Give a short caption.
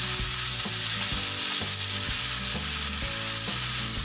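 French beans and ground pork sizzling steadily in hot oil in a nonstick frying pan, stirred and turned with a silicone spatula.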